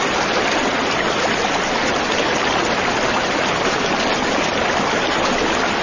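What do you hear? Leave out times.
River water rushing steadily, an even, unbroken sound of running water.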